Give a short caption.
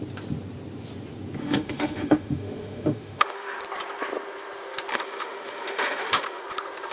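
Irregular light clicks and knocks of metal handling: the cast alloy housing of a Kugelfischer fuel-injection warm-up regulator being set into and clamped in a steel bench vise.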